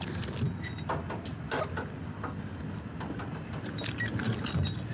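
Scattered footsteps, knocks and light metallic clinks on a metal diamond-plate boat deck and rocky bank, over the low steady running of the boat's idling motor.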